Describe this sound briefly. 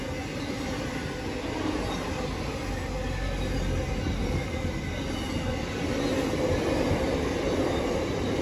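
Container freight train's wagons rolling past close by: steady running noise of steel wheels on the rails, with faint high-pitched wheel squeal.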